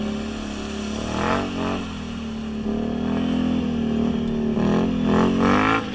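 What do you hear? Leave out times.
2011 Can-Am Renegade 500 quad's single-cylinder engine with an HMF aftermarket exhaust, revving up and down with quick throttle blips.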